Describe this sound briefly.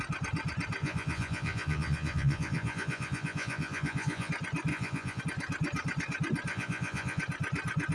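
Small boat engine running steadily at a constant speed, with a fast, even chugging pulse.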